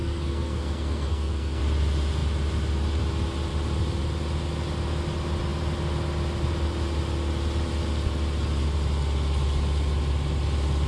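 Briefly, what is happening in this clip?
Engine of a long wooden motorboat running steadily at speed, its pitch wavering only slightly.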